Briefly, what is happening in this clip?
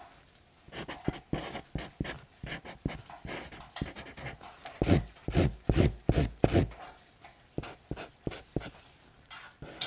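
Felt-tip marker writing on a cardboard shipping box.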